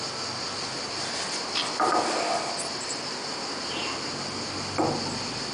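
A few light knocks and clatters as the opened aluminium housing of a viscous fan clutch is handled and turned on a cloth: one about two seconds in and another near the end. A steady high hiss runs underneath.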